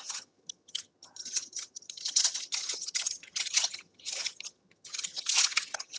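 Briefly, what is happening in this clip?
Football-card pack wrapper being torn open and crinkled by hand, in a run of crackly rustles broken by short pauses.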